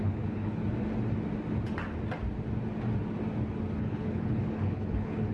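Steady low machine hum in a workshop, with two light metallic clicks about one and a half seconds in as a sheet-metal repair panel is set against a car wing for a trial fit.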